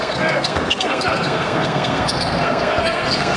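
A basketball being dribbled on a hardwood court against the steady noise of an arena crowd.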